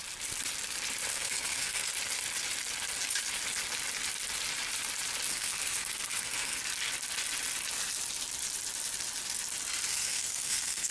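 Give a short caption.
Beef steak and whole garlic cloves frying in olive oil in a stainless steel pan: a steady sizzle with fine crackling and a few sharp clicks.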